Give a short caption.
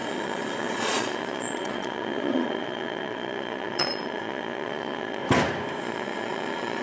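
Steady drone of workshop machinery, a constant hum made of several fixed tones. Over it come a few short sharp clinks and knocks, about four in all, as the stainless steel steering wheel and small metal fittings are handled on the workbench.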